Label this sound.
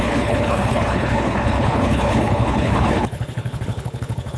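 combine harvester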